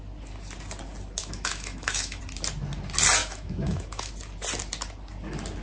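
Foil wrapper of a Panini Adrenalyn XL trading card pack being torn open and crinkled by hand: a run of short crackling rips and rustles, loudest about three seconds in.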